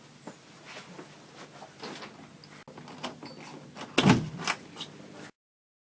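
Household handling noises: scattered small clicks and knocks, then a louder cluster of sharp knocks and a rattle about four seconds in, of the door or cupboard kind. The sound then cuts off suddenly to dead silence.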